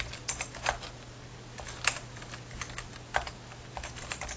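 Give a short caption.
Typing on a Key Tronic Ergoforce KT2001 rubber-dome keyboard: bursts of quick key presses with short pauses, over a steady low hum.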